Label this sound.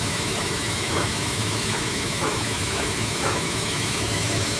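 running water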